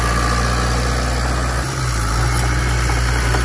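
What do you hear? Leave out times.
Heavy diesel earthmoving engine running steadily.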